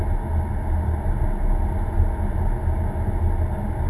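Car's engine and tyre-on-road noise heard from inside the cabin while driving at a steady pace: a steady, low-pitched hum.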